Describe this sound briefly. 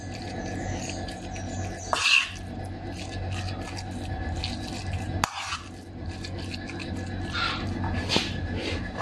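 Metal spoon stirring a moist vegetable and tuna filling in a non-stick wok, scraping and tapping against the pan several times over a soft steady hiss.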